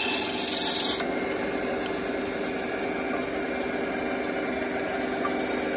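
Ryobi TBS-80 benchtop band saw finishing a cut through a wooden block, the rasping cutting noise stopping suddenly about a second in. The saw then runs on with no load, a steady motor and blade hum.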